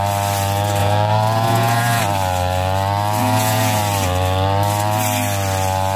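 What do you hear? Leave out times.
Ryu backpack brush cutter engine running at high revs while cutting tall, thick grass.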